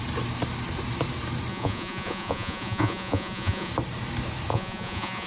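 Minced garlic sizzling in melted butter in a nonstick pan, with small irregular pops and crackles over a steady low hum, as the garlic fries toward golden brown.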